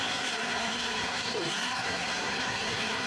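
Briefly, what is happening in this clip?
Loaded coal hopper wagons rolling past on a curved track, the wheels running loud and even with a steady squeal against the rails.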